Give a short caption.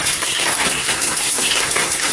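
Automatic transformer magnetic-core assembly and tape-wrapping machine running: a dense, irregular clicking and clattering from its moving mechanisms and parts feeders, with a faint steady hum and a few short high tones now and then.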